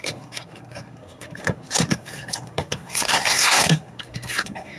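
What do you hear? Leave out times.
A trading-card blaster box and its card packs being ripped open by hand: several bursts of tearing and crinkling cardboard and wrapper, with sharp clicks in between.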